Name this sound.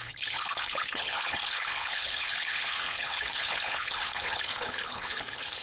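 pouring liquid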